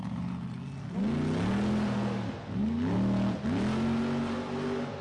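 The 1,500 hp Intruder 2.0 mega truck's engine revving hard in three surges. Each one climbs in pitch and drops off, and the sound fades near the end.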